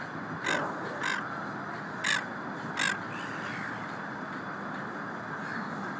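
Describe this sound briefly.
Silver gulls giving about ten short, harsh calls at irregular intervals.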